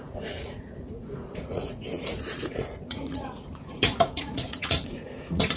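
Chopsticks and a soup spoon clicking and scraping against a soup bowl while noodles are lifted out, with a quick run of sharp clicks in the second half.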